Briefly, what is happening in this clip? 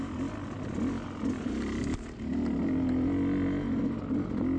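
Two-stroke dirt bike engine being ridden.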